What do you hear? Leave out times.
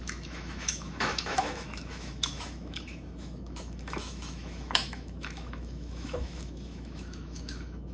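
Chopsticks and a spoon tapping and clinking against ceramic bowls and a plate in scattered light clicks, with some chewing.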